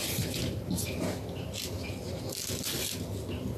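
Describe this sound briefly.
Banana peeling with a small kitchen knife over a wooden cutting board.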